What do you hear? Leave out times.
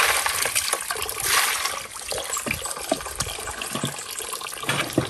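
Water sloshing and splashing in a large glazed earthenware water jar as it is scooped out and scrubbed.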